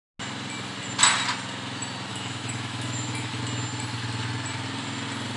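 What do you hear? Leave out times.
Honda CG125's single-cylinder engine idling steadily.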